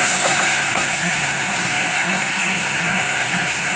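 Prawns and onions sizzling in hot oil in a pot while a wooden spatula stirs them, with a few light knocks of the spatula in the first second, then a steady sizzle.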